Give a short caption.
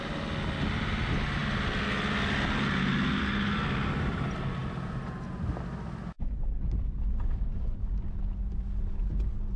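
A four-wheel drive comes up a sandy dirt track, its engine and tyres growing louder as it approaches.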